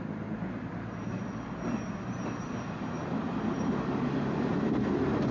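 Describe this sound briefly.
First-generation diesel multiple unit running past close by.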